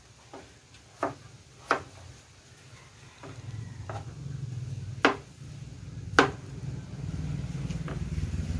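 Kitchen knife chopping potatoes on a plastic cutting board: separate sharp knocks a second or so apart, the two loudest about four and a half and six seconds in. A low rumble grows in the background from about halfway.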